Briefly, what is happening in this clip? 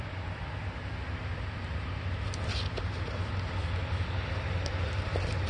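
Norfolk Southern diesel locomotive hauling a double-stack container train as it approaches: a steady low engine rumble that grows louder as it nears.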